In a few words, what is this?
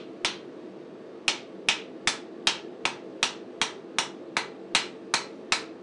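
hammer on anvil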